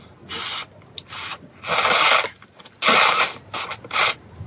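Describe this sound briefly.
Ramyeon noodles being slurped in several short, hissing sucks.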